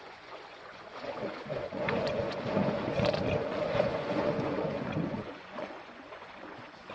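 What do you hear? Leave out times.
A canoe moving down a creek.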